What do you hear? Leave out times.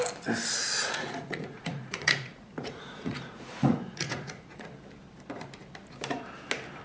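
Plastic LEGO bricks being handled and pressed together.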